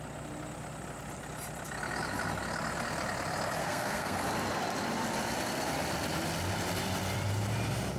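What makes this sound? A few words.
truck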